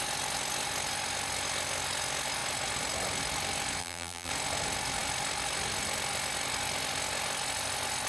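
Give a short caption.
Rotary hammer drill boring into concrete, a steady hammering run with a high whine.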